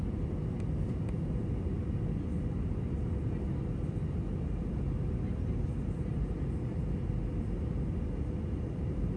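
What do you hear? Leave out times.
Steady cabin noise of an Airbus A320 in flight: the rush of air and the drone of the wing-mounted jet engine, mostly low, with a faint steady hum above it.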